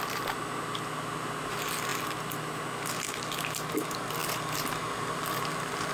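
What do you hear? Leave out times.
A cotton candy machine's motor hums steadily.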